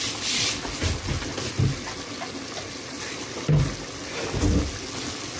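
Spoon stirring a thick sauce in a pan: quiet stirring and soft bumps, with one sharp knock against the pan a little under four seconds in.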